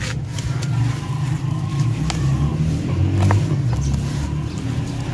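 Dry powdery sand poured onto dark crumbled dirt in a tub, falling as a soft gritty pour with a few sharp ticks of grains landing, over a steady low rumble.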